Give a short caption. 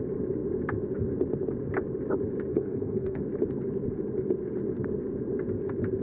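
Underwater ambience picked up by a submerged camera.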